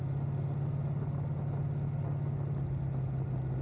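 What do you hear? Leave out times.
Dodge D150's 318 small-block V8 running, heard from inside the engine bay during a test drive: a steady engine drone.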